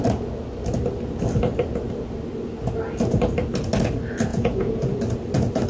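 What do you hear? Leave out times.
Typing on a laptop keyboard: fast, irregular key clicks in uneven runs with brief pauses, over a faint steady hum.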